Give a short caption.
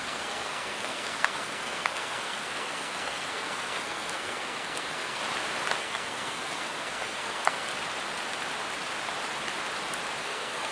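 Steady rain falling on jungle foliage, an even hiss of drops. A few sharper single drip taps stand out now and then.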